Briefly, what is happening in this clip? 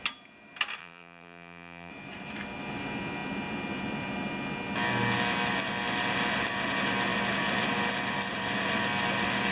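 Stick (arc) welding: the electrode arc crackles and hisses, cutting out suddenly several times through the first two-thirds.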